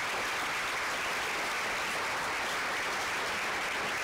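Audience applauding, a loud, steady wash of clapping at the end of a talk.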